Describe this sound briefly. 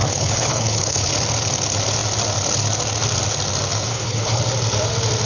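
Pro Mod drag racing cars' engines at the starting line.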